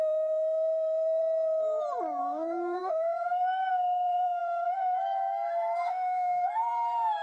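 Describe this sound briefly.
Gray wolves howling in chorus: several long, overlapping howls at different pitches, gliding up and down.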